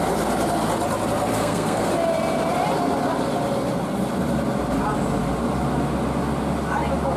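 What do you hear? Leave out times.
Heavy diesel trucks climbing a steep hairpin bend, their engines labouring under load in a steady low drone.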